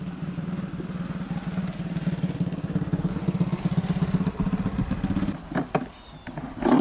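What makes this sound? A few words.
engine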